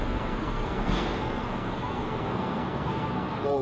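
Steady low rumbling noise without a clear pitch, with a man beginning to speak near the end.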